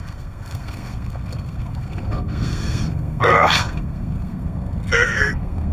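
A man grunting with effort twice, about three and a half and five seconds in, as he hauls on a rope to free a magnet-fishing magnet snagged fast on the lake bottom. Under it runs a steady low rumble of wind on the microphone.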